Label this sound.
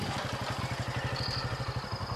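motorcycle engine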